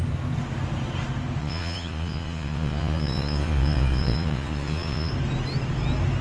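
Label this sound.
traffic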